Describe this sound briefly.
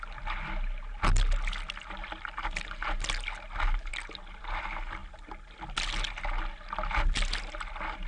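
Sea water sloshing and splashing against a surfboard as the surfer paddles, heard close up from a camera on the board's nose, over a steady low rumble.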